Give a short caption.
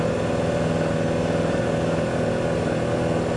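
BMW 320i E21 hillclimb car's M12/7 four-cylinder racing engine running at a steady fast idle.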